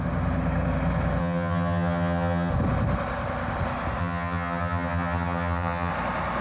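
John Deere 8295RT tracked tractor's six-cylinder diesel engine running steadily as the tractor drives slowly on its rubber tracks, with a brief swell in the low engine note about three seconds in.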